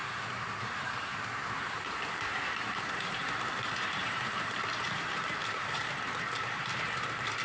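HO-scale model freight train running past: the TOMIX EF210 electric locomotive's motor gives a steady whine over the running noise, and the tank wagons' wheels click over the track from about one and a half seconds in. The sound fades near the end as the train passes.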